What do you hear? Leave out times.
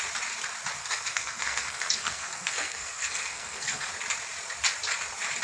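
Aerosol spray paint can hissing in many short, repeated bursts as paint is sprayed onto a ceiling.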